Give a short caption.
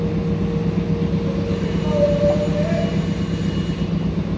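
Steady low hum and rumble of machine-shop machinery running.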